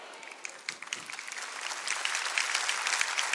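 Congregation applauding after a spoken "amén": a few scattered claps at first that build into fuller, steady applause.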